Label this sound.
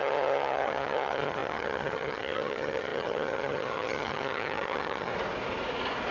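steam locomotive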